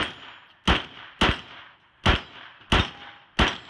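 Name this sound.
gunshots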